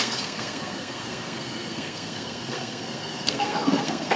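Steady, even background din of a street-food eatery, with a sharp click about a quarter of a second in and a few lighter clicks near the end.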